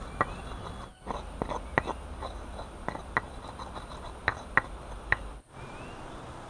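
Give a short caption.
Steady high buzz of insects, with short bird chirps here and there.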